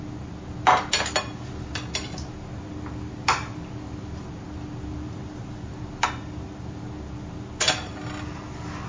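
Crockery clinking as a bowl and a plastic serving spoon knock against a ceramic plate: a quick cluster of sharp clinks about half a second in, a couple more soon after, then single knocks a few seconds apart.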